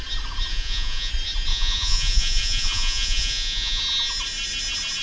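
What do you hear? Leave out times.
Mountainside ambience.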